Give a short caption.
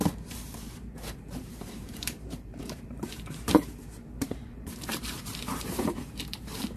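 A cardboard box being opened: packing tape cut and pulled away, the cardboard flaps rustling and scraping, with irregular sharp knocks.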